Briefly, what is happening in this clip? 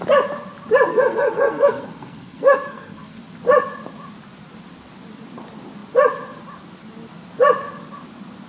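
A dog barking in short, high-pitched yaps.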